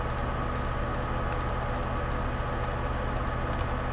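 Computer mouse clicking repeatedly, a few clicks a second and often in quick pairs, while vertices are being selected. A steady low electrical hum runs underneath.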